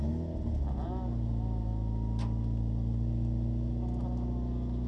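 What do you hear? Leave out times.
1980 Volvo 242's turbocharged B23 four-cylinder idling, heard from inside the cabin.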